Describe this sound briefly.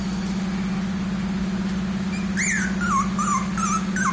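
Whippet puppy whimpering.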